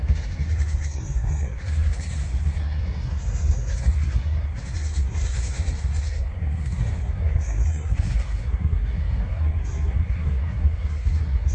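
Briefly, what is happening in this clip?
Forest ambience: short high-pitched bird calls, about a dozen at irregular intervals, over a steady low rumble.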